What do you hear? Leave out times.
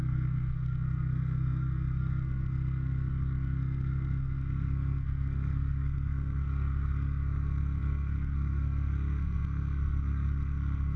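2004 Aprilia Futura's 1000 cc V-twin engine running steadily at cruising speed, heard close from the tank.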